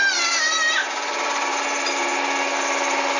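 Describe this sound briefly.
Electric stand mixer motor running steadily, its beaters working cake batter, with a steady hum.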